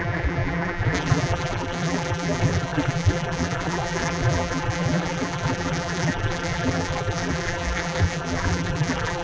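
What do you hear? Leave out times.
Waterfall's steady roar of falling water, a dense, even rush with no distinct events.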